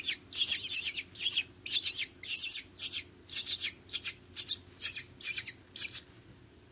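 Nestling hawks calling for food, a quick series of short, high-pitched squealing cries about three a second, which stop about six seconds in.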